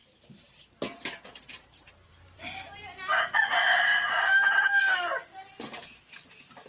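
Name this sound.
rooster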